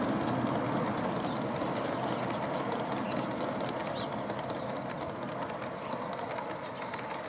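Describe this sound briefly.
1/24th scale model of a New Zealand Railways Da class diesel locomotive and its carriages running on garden-railway track, a steady rumble with faint wheel clicks.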